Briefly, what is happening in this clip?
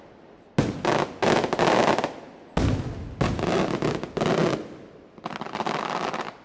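Aerial firework shells bursting overhead.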